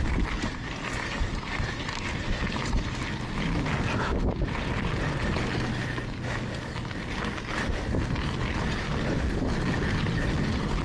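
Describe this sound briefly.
Mountain bike ridden over sandy singletrack, heard from an action camera on the bike or rider: the tyres run through sand and dirt while the bike rattles and knocks over bumps, with wind on the microphone.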